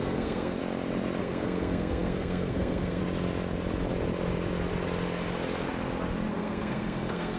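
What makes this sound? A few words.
excavator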